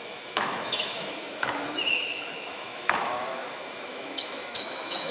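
A basketball bouncing on a hardwood gym floor four times at uneven intervals, each bounce echoing in the hall. Near the end come a few short, high sneaker squeaks on the court.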